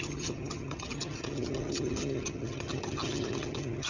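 Boxing sparring: many short, irregular taps and scuffs of boxing gloves and sneaker footwork on asphalt, over a low steady rumble.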